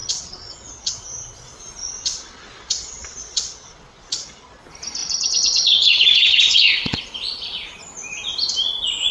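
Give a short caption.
Bird calling.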